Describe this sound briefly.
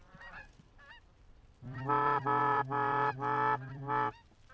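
Canada geese honking as a flock circles overhead, answered by hunters' goose calls.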